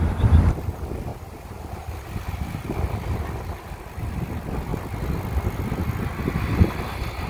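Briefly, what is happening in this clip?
Wind buffeting a phone microphone while riding a bicycle over pavement, with tyre rumble and irregular small knocks from the ride.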